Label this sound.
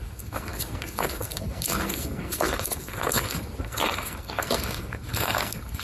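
footsteps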